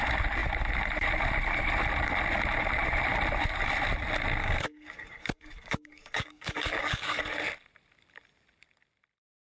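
Steady rushing noise from a camera riding on a radio-controlled car driving fast over grass. The noise cuts off abruptly about four and a half seconds in, followed by a few sharp knocks.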